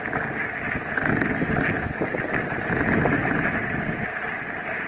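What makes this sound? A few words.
wind noise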